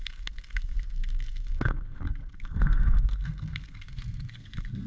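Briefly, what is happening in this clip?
Underwater sound picked up by a camera on a roller speargun: steady crackling and a low rumble of water moving against the housing.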